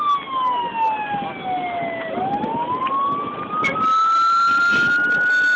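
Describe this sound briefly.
Emergency vehicle siren wailing slowly.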